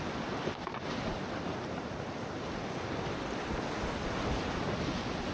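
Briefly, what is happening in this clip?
Whitewater rapids rushing around an inflatable kayak as it runs down a steep, rocky river, with water splashing against the boat.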